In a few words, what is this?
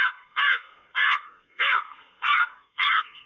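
crow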